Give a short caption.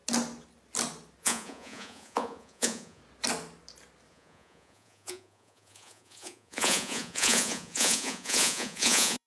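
Hands kneading and squeezing thick slime in a bowl.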